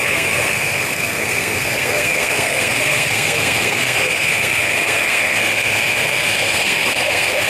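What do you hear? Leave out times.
Steady outdoor background noise: an even hiss with a constant high-pitched drone and no distinct events.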